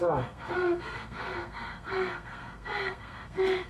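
A woman gasping over and over, short breathy voiced gasps about one every 0.7 s, opening with a falling whimper. The distress is feigned: she is acting out sleep paralysis.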